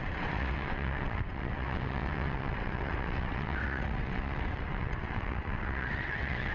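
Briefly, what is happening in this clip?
Racing kart engine running hard, heard from the driver's seat, its pitch rising and falling with the throttle through the corners. It is continuous and loud throughout.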